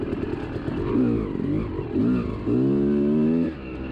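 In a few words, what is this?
dirt bike engine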